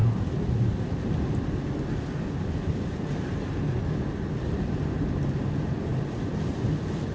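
Steady road noise inside a moving vehicle's cabin: the engine running and the tyres rolling on rain-wet pavement.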